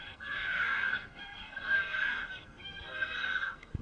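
A group of children shouting together in three loud bursts about a second and a half apart: a team cheer from young rugby players lined up before kickoff.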